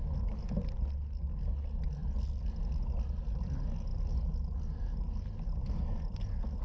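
Steady, heavy wind rumble on the microphone of a camera riding along on a bicycle at race speed.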